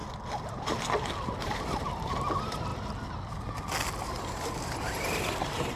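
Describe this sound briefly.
1/10-scale RC trail trucks crawling over rocks and dry leaf litter.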